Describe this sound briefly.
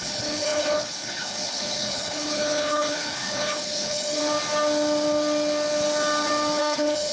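CNC router spindle running and cutting wood, a steady hiss with a humming whine that keeps starting and stopping as the carving head moves from stroke to stroke.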